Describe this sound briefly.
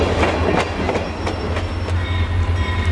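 Norfolk Southern and CSX diesel locomotives passing close by: a steady low engine rumble with wheels clicking over the rail joints, loudest as the locomotives go past mid-way.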